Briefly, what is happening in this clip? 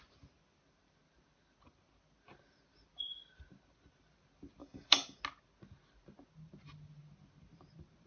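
Scattered light taps and clicks of hands and modelling clay against a tabletop while clay is rolled into strips.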